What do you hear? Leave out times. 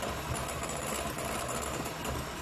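KitchenAid hand mixer running steadily, its wire beaters whipping egg whites and sugar into French meringue in a glass bowl.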